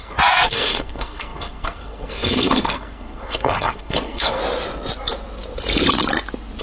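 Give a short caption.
Close-miked eating sounds: chewing and slurping spicy noodles and broth.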